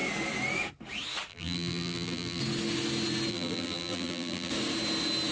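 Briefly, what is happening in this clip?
Cordless drill boring counterbore holes into wood in four runs.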